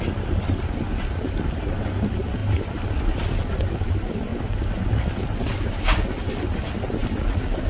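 Car driving: a steady low rumble of road and engine noise, with a few faint ticks and knocks, the clearest about five and a half seconds in.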